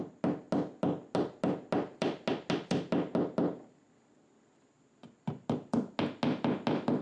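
Hammer tapping a plastic drywall anchor into its hole in the wall to drive it flush. Two quick runs of light, even taps, about four a second: a longer run, a pause of under two seconds, then a shorter run.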